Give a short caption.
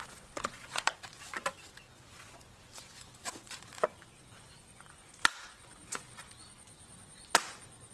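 Irregular sharp blows of an axe chopping into wood.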